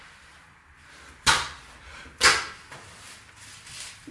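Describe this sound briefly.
Three sharp knocks.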